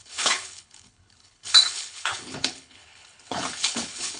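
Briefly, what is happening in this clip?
Irregular clattering and clinking of hard objects being handled, with a few sharper knocks, over a faint steady low hum.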